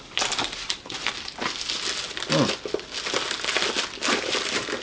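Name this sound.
paper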